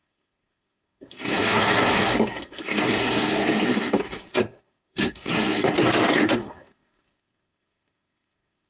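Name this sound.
sewing machine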